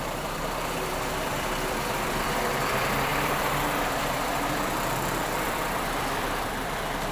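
Heavy goods vehicle's diesel engine running inside the cab as the lorry creeps slowly through a tight manoeuvre, its note swelling a little in the middle.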